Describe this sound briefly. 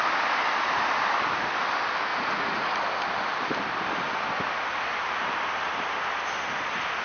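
Continuous noise of tyres and engines from cars and trucks passing on a multi-lane expressway.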